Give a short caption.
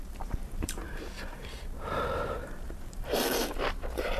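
Close-miked eating sounds.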